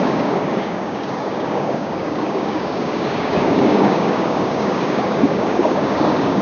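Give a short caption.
Sea waves washing on the shore in a steady rush, with some wind on the microphone and a few faint clicks.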